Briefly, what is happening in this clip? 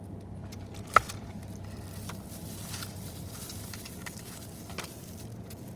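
Disposable plastic glove and cardboard food box crackling and clicking as they are handled.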